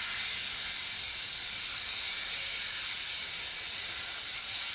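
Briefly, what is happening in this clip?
Fokker 100's two rear-mounted Rolls-Royce Tay turbofans running at taxi power: a steady, loud, high whine made of several close tones over a rushing jet noise.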